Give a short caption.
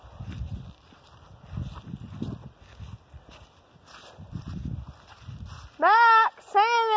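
Walking footsteps and phone-handling rustle.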